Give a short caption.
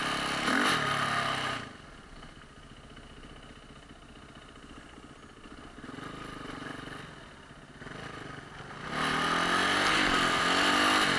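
On-board sound of a GasGas EC 450 enduro dirt bike's engine being ridden, its revs rising and falling with the throttle. There are quieter off-throttle stretches and louder pulls.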